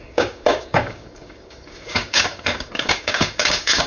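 Tarot cards handled on a hard tabletop: three sharp taps in the first second, a short pause, then a quick run of clicks and slaps as the deck is shuffled and a card drawn.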